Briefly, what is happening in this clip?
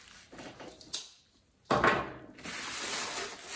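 Plastic bubble wrap rustling and crinkling as it is pulled out of a cardboard shipping box.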